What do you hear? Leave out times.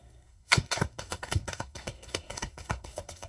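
Tarot deck being shuffled by hand.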